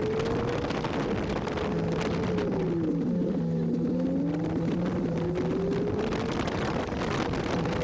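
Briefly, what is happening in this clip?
Honda Civic Si's four-cylinder engine, heard from the car itself.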